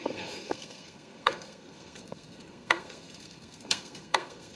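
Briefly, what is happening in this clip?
A handful of sharp, irregularly spaced clicks and clinks, about six of them, over a steady background hiss.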